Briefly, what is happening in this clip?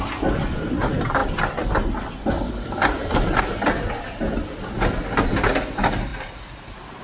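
Tram passing, with a low rumble and wheels clattering in irregular knocks over rail joints and points.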